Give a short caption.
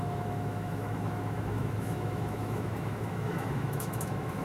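Steady running noise heard from inside a Kintetsu 12200 series limited-express car at speed: the rumble of wheels on rail and the running gear.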